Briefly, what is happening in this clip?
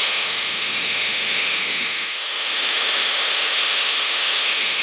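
A handheld power tool abrading a workpiece.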